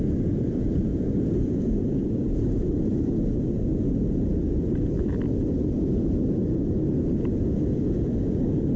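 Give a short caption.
Strong wind buffeting an action camera's microphone: a steady, loud low rumble that covers the sound of the surf.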